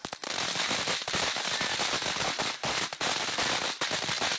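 Ground-level consumer firework going off in a dense, rapid run of loud cracks and pops, starting about a quarter second in.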